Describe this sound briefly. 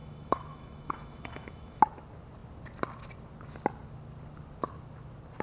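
Pickleball rally.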